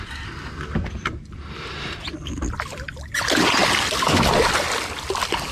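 Water sloshing against a small boat's hull, with a loud burst of splashing about three seconds in that lasts about a second and a half, as a hooked Atlantic sharpnose shark thrashes at the surface while being landed.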